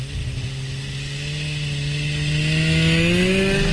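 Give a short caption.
Snowmobile engine running.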